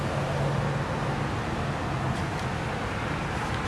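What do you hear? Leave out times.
Steady background noise with a low engine hum, broken by a few sharp clicks and knocks.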